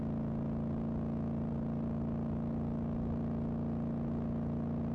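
Triumph Scrambler 1200 XC's 1200 cc parallel-twin engine running at a steady cruise, its exhaust note holding one even pitch with no revving or gear change.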